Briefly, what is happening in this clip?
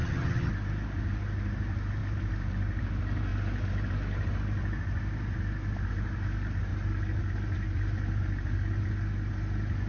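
Boat motor running at a steady speed, a constant low hum with a steady hiss over it.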